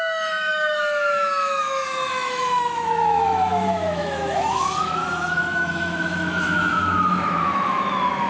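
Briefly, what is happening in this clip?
A 2003 Seagrave fire engine's diesel engine running and getting louder as the truck pulls out.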